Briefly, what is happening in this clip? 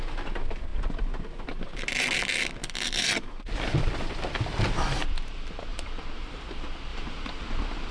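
Heavy rain falling on the roof of a campervan, heard from inside as a steady rushing noise.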